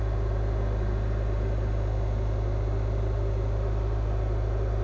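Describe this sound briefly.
Broderson IC-35 carry deck crane's engine and hydrostatic drive running at a steady idle, a loud even low hum with no changes.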